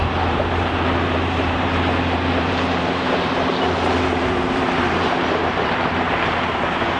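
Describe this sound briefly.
Jet airliner engines running: a steady loud rush.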